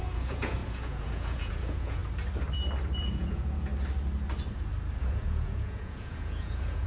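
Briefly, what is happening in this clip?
Low, steady drone of a semi-truck's diesel engine and road noise heard inside the cab, with a few knocks and rattles.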